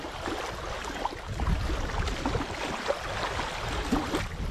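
Outdoor wind rumbling on the microphone over water lapping at a reservoir shore, with small scattered knocks and splashes.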